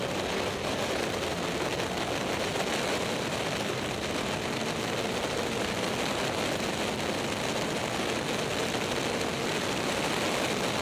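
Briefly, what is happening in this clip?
Caterham SP/300.R race car's engine heard from the open cockpit at speed on track.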